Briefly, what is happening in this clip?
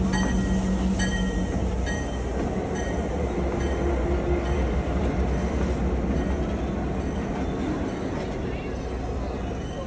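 Diesel locomotive running past at close range, a loud, steady low rumble with the noise of the wheels on the rails.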